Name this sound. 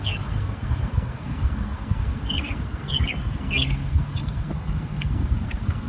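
bird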